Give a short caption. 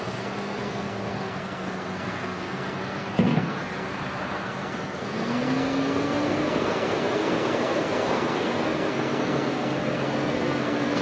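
Kubota M7-151 tractor's four-cylinder turbo diesel running at idle.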